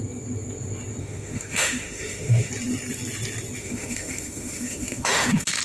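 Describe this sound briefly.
Butter melting and sizzling in a hot nonstick frying pan.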